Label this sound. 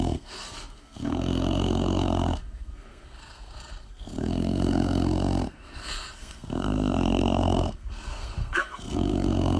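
dog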